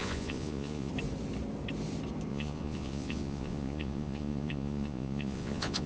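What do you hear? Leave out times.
A car cabin's steady engine and road noise as the car rolls slowly through a toll plaza.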